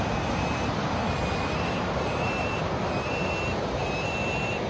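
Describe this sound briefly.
Steady wind and ocean surf noise.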